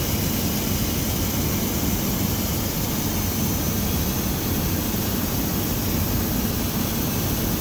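Tap water pouring in a steady stream into a stainless steel pressure cooker pot, splashing into the water already in it. The pour makes an even, unbroken rushing sound as the pot fills.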